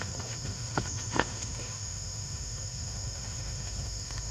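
Steady high-pitched drone of insects chirring in the vegetation, with a few short sharp clicks about a second in, the loudest near one and a half seconds.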